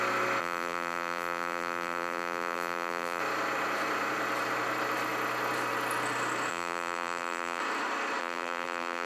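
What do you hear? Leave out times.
Milling machine running.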